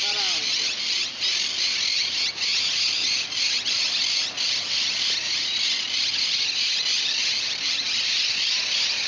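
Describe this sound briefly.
A loud, steady shrill chorus of insects buzzing without a break.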